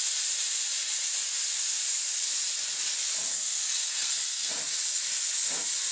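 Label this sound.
steam locomotive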